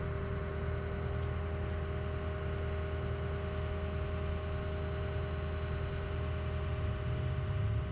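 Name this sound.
tow truck engine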